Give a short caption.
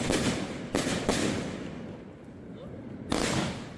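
Fireworks going off.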